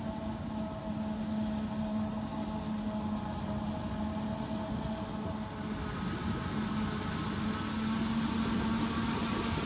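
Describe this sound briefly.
Heavy farm machinery engines running as a forage harvester and a tractor pulling a silage trailer go past during maize silage harvest, a steady loud drone with engine tones that shift slightly in pitch.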